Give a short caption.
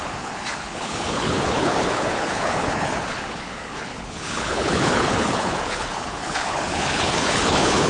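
Small sea waves breaking and washing up a sandy beach.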